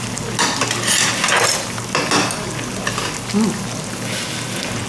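A metal spoon and chopsticks click and clink against a ceramic bowl and the pot as pieces of braised chicken are served out, over the bubbling of a spicy chicken stew simmering on a tabletop burner. The clicks come in a quick run during the first couple of seconds.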